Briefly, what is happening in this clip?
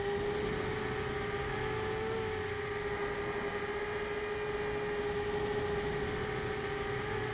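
Brushless motors and 6-inch three-blade propellers of an RCExplorer Tri-Mini tricopter, heard from its onboard camera, whining steadily in flight.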